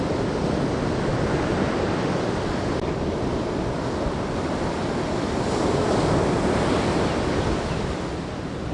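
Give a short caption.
Ocean waves breaking in a continuous rush of surf, with wind on the microphone.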